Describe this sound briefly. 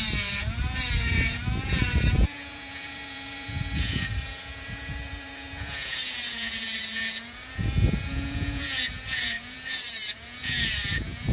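Power tool grinding metal on a rear drum-brake backing plate, throwing sparks. The motor's whine sags and wavers under load, with rapid, repeated loud scraping bursts as the tool bites.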